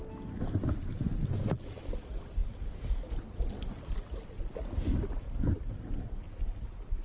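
Gusty wind rumbling on the microphone, with one sharp click about one and a half seconds in.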